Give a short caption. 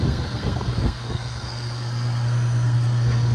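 Wireless pen-style rotary tattoo machine running with a steady low hum as it lines a tattoo.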